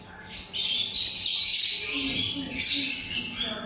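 Several pet lovebirds calling and chattering, shrill and high-pitched, beginning about half a second in and going on almost without a break.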